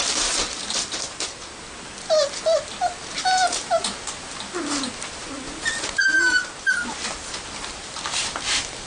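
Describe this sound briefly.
Airedale puppies whimpering and squeaking in short, high whines.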